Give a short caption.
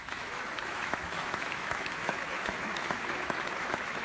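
A large audience applauding.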